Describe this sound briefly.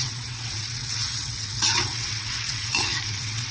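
A metal spatula stirring and scraping pork and chopped banana flower frying in a wok, over a steady sizzle and a low hum. Several sharp clinks of the spatula against the pan and a couple of longer scrapes come at irregular moments.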